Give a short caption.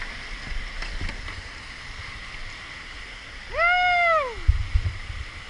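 Rushing whitewater of a steep creek rapid, with low thumps of wind and handling on a helmet-mounted camera.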